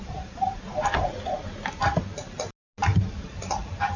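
Scattered light clicks of a computer mouse over faint room noise, with a brief total dropout about three seconds in.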